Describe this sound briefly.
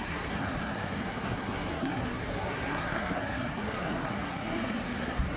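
Four-cylinder turbo diesel engine of a 2022 Kubota M4-061 tractor running steadily as the tractor drives slowly across gravel.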